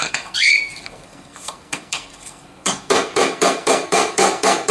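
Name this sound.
hammer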